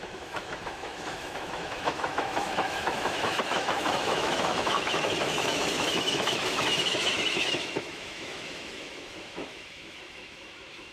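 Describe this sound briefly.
Steam locomotive hauling a train under steam, approaching and passing beneath, with exhaust and the clatter of wheels over the rails. It grows steadily louder to a peak full of rapid clicks.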